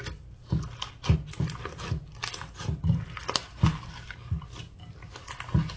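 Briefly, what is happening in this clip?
Hands kneading, stretching and folding a large mass of glossy slime mixed with foam beads and glitter in a glass dish, giving dense irregular clicks and pops.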